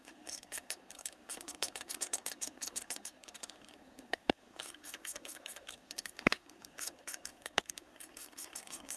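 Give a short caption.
Hand ratchet wrench with a 1/2-inch socket and extension clicking in quick runs as it turns in the oil-pump bolts on a transmission case.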